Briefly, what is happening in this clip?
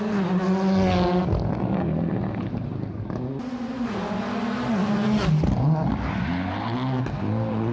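A rally car's engine revving hard, its pitch climbing and dropping again and again with gear changes and lifts off the throttle.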